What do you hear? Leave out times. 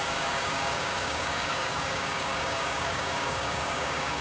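Firework fountain from a Lesli Bestseller 'Big Show' pack spraying sparks with a loud, steady rushing hiss.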